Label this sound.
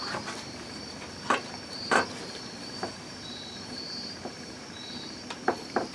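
putty knife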